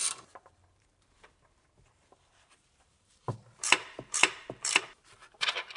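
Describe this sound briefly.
Hand tools working on a car's front suspension: a ratchet wrench clicking in short bursts, with metal parts clinking, as the suspension bolts are done up.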